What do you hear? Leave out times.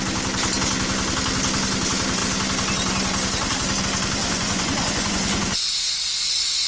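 Small stationary engine driving a straw and coconut-frond chopper, running steadily with a fast, even pulsing beat.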